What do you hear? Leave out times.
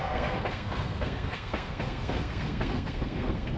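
Steady rumble and clickety-clack of a passenger car rolling along the track.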